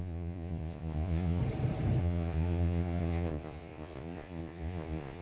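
Passenger train carriage running along the line: a steady low rumble with wind noise over it.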